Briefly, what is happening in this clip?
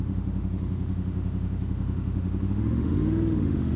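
Motorcycle engine running at a steady pitch, heard from on the bike.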